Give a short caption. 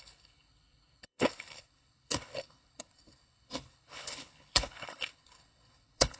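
Machete blade chopping and scraping fresh cassava roots: irregular sharp knocks, some in quick pairs, with rasping scrapes as the bark is peeled away.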